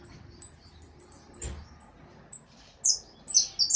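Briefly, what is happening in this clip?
A caged songbird singing.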